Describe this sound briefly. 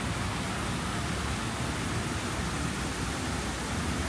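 Steady background noise of a busy city street: many passers-by talking and traffic running, with no single sound standing out.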